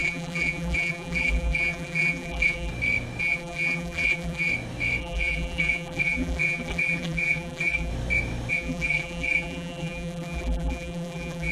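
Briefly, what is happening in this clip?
Male snowy tree cricket calling.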